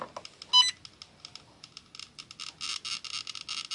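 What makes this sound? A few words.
EMF meter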